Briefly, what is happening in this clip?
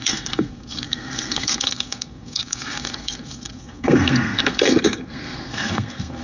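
Small diecast toy dump truck with a metal body and plastic bed and wheels being turned over and fiddled with in the hands: scattered light clicks and rattles.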